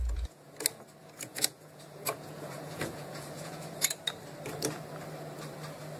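Scattered light clicks and taps as a magnetic flask clamp and a glass Erlenmeyer flask are set onto an orbital shaker's magnetic platform, over a faint steady hum.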